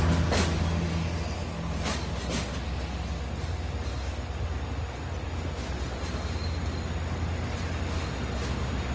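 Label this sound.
train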